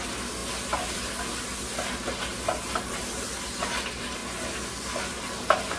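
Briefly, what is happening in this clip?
Diced chicken frying with a steady sizzle in a Dutch oven, while a utensil stirring the pot makes scattered light clicks and scrapes.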